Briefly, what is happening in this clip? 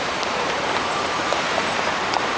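Steady hiss and rumble of street traffic.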